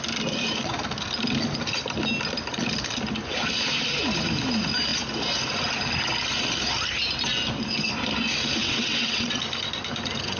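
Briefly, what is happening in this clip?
Plastic joints and parts of a Wheeljack Transformers action figure clicking and ratcheting as they are twisted and folded by hand.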